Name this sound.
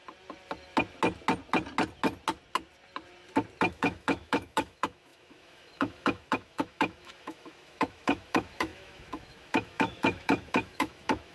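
hammer and chisel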